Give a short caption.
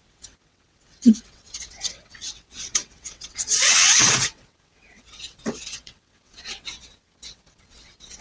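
Satin ribbon rustling and sliding against felt as it is pulled through and wound around a cardboard heart.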